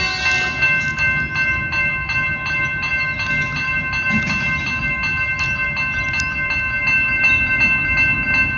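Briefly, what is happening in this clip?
Railway level crossing warning bells ringing steadily while the boom gates lower.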